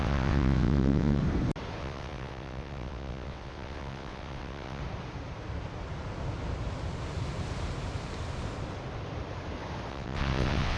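Atlantic surf breaking and washing over rocks, mixed with wind buffeting the microphone. The sound drops abruptly about one and a half seconds in, at a cut, and comes back louder near the end.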